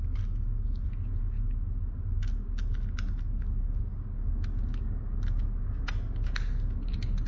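Small irregular metal clicks and ticks of a precision screwdriver on a side-cover screw of a Shimano SLX BFS baitcasting reel as the screw is started and turned in, over a low steady hum.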